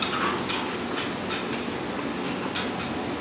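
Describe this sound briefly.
Dogs playing, a standard poodle among them.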